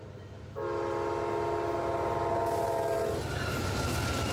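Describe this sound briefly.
Freight trains passing at close range, wheels rumbling and clattering over the rail joints.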